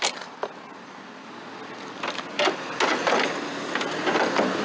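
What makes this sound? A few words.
vehicle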